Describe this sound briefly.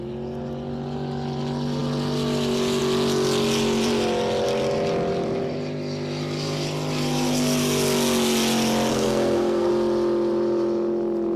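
Turbocharged speedboat engines running hard as the boats pass at speed, their pitch rising and falling, with a hiss of spray.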